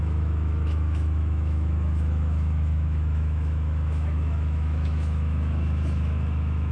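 Backhoe loader's diesel engine running steadily at idle, a low even drone, with a few faint clicks.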